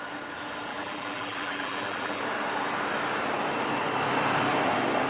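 Jet engines of a taxiing United Boeing 747-400 running at low taxi thrust: a steady hum and rush with a thin high whine. It grows louder through the second half, loudest about four and a half seconds in.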